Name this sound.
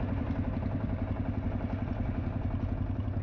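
tractor engine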